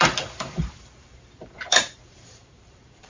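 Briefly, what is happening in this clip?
Irregular clicks and knocks of hands working a Dillon RL550B reloading press. A cartridge is set in the shell plate and the ram is cycled through a Lee Factory Crimp Die for a trial crimp.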